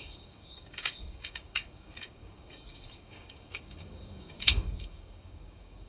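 Small birds chirping at intervals, with scattered sharp clicks of a plastic model locomotive body being handled; the loudest is a knock about four and a half seconds in.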